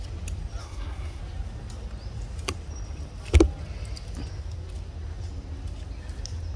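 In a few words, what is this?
ambient noise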